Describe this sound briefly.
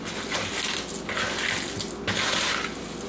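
Bare hand kneading and mashing soft chopped Spam with onions in a plastic bowl.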